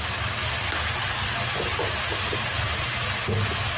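Chopped vegetables frying in oil in a pan, a steady sizzling hiss with a few faint clicks.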